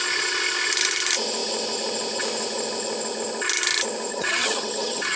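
The small electric motors of a Huina 1592 RC excavator whirring in short runs as its arm and bucket are worked, the pitch changing as one control is stopped and another started. Twice, about half a second in and again about three and a half seconds in, there is a brief harsh rasp.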